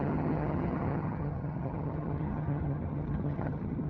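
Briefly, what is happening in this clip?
Ford Ranger Raptor pickup driving through mud close by.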